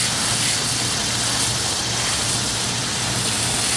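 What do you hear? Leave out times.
Garden hose spray nozzle on a shower setting, water hissing and pattering steadily onto the soil of a raised bed.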